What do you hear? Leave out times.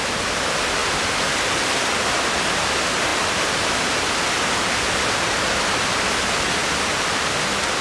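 Waterfall, a steady rushing hiss of falling water.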